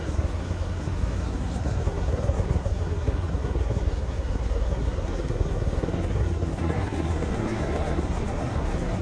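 Rushing water of a shallow, rocky mountain stream: a steady, loud rush with a deep rumble underneath, which changes abruptly about six and a half seconds in.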